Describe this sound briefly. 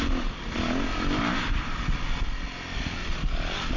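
Yamaha YZ250F four-stroke single-cylinder motocross engine being ridden hard, revving up and falling back again and again through the turns, with a few brief drops in level as the throttle is shut.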